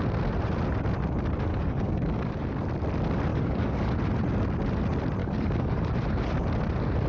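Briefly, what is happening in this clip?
Heavy wind noise buffeting the microphone of a moving Honda Africa Twin CRF1000L DCT motorcycle, with the bike's parallel-twin engine running underneath.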